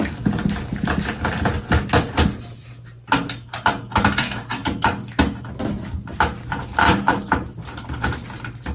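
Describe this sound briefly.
Hand screwdriver working screws around the CPU cooler and motherboard of a desktop PC's steel chassis: irregular light clicks and metal taps, with a few sharper knocks.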